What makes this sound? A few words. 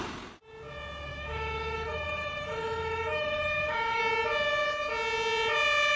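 ambulance siren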